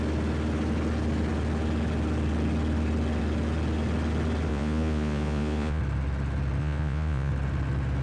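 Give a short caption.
1946 Aeronca Champ's engine and propeller running steadily in flight, heard from inside the cabin.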